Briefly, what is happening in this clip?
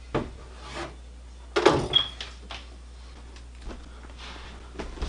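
Two sharp knocks.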